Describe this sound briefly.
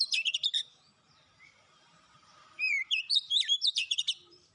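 Oriental magpie-robin singing.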